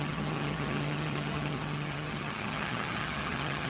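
Fire engine running at a steady pitch over a broad hiss; about halfway through the engine hum changes to a lower, pulsing one.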